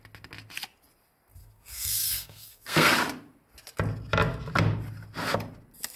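Hand handling sounds: a quick rattle of light clicks and paper rustling, then several harsh ripping bursts as double-sided tape is pulled off the roll and pressed onto a plywood sheet, the loudest about three seconds in.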